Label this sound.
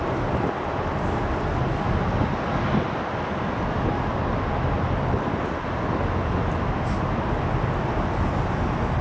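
ambient noise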